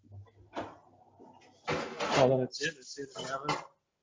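Metal baking tray being pushed onto an oven rack: a light click, then a quick run of metal scrapes and clatters as tray and rack slide in.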